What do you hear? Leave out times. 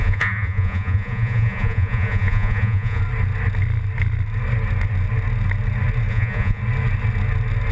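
An engine running at a steady speed: a constant low drone.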